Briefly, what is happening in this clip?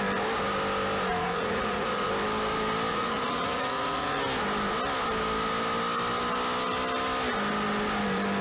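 Police motorcycle engine under hard riding, its pitch climbing and dropping back again and again with throttle and gear changes. Wind noise hisses on the mic, and a steady high whine runs underneath.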